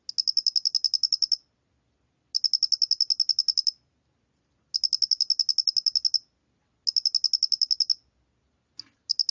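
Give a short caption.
Male Loxoblemmus doenitzi (모대가리귀뚜라미) cricket calling, recorded at 29 °C.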